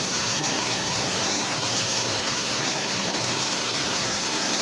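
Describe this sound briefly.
Bean and pulse thresher running steadily, its drum and fan giving a continuous loud rushing noise.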